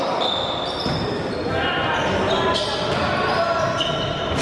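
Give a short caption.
Live basketball play in a gym hall: the ball bouncing on the wooden court, sneakers squeaking in short high bursts, and players and spectators calling out. Everything echoes in the hall.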